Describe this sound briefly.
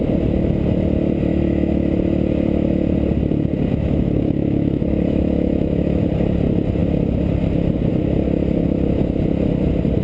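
Enduro motorcycle engine running at speed.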